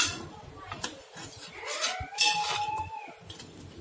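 Knife cutting through steamed dough dumplings and scraping on a stainless steel plate in a few short strokes, the loudest about two and a half seconds in. A faint tone rises and then holds for about a second around two seconds in.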